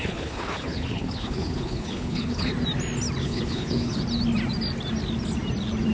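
Birdsong: a small bird's rapid, high chirps repeating over soft outdoor noise, with a faint steady low hum underneath.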